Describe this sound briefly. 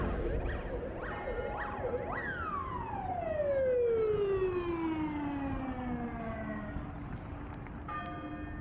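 Emergency vehicle siren on a city street: a fast yelp.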